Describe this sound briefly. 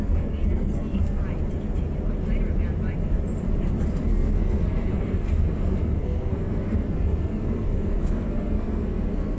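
Steady low drone of an intercity coach's engine and tyres, heard from inside the driver's cab while under way.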